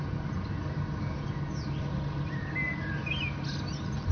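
Steady low hum and rumble of the Würmling Express ride car running along its track, with birds chirping briefly about halfway through and a single thump near the end.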